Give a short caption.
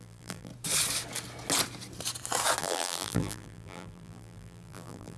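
Blue painter's tape, 2 inches wide, being pulled off its roll and torn.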